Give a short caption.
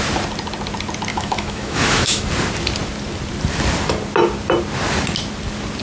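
Scattered small clicks and taps of hands handling a handheld refractometer and a plastic pipette while a drop of kombucha is put on the prism, with a faint steady hum under them.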